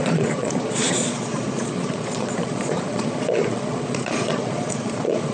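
Bulldog licking peanut butter out of a jar, wet licking and smacking with scattered small clicks. Two sharper, louder clicks come about three and a half and five seconds in.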